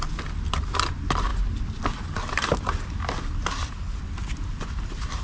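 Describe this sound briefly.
Irregular scrapes and crunches of a small hand cultivator working potting soil in a plastic pot.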